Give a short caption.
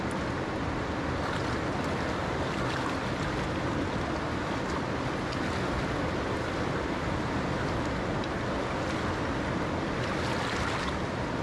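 Steady rushing noise of wind and water, with a few faint clicks scattered through it.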